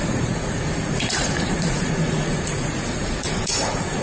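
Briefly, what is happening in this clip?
Raw chicken pieces being placed with metal tongs into a pot of water: four short splashes and clicks.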